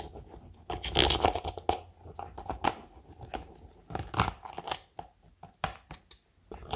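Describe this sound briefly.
Pressed makeup powders (blush, bronzer and highlighter) being crushed and scraped in their pans with a pointed metal tool. It makes a dense run of small crunches and scratches.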